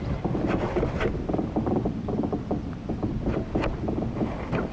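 Shimano Tranx 300 baitcasting reel being cranked to retrieve a glide bait: a fast, uneven clicking of the reel with a few sharper clicks.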